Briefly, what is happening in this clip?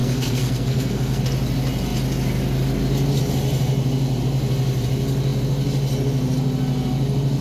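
Commercial riding mower's engine running steadily under load while mowing, a constant low drone with some mechanical rattle.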